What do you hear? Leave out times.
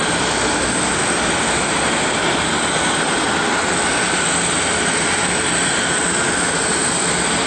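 Jet airliner engines running at an airport: a steady rush of noise with a high, steady whine over it.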